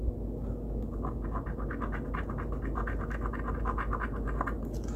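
Instant scratch-off lottery ticket being scratched off in quick, rapid back-and-forth strokes, about ten a second, from about a second in until shortly before the end.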